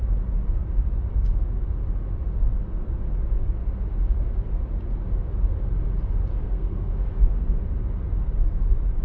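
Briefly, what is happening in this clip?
Steady low rumble of a car driving along at speed: road, tyre and engine noise.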